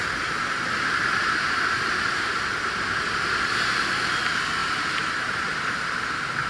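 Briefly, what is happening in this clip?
Steady hiss of city street ambience, with no single sound standing out.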